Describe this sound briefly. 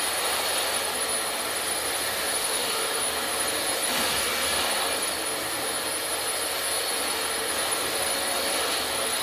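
Dyson DC25 Animal upright vacuum cleaner running with a steady whine.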